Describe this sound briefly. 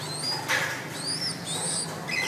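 Caged male red-whiskered bulbul singing during its wing-spreading courtship display: a busy, unbroken stream of short chirps and quick rising-and-falling whistled notes, with occasional clicks.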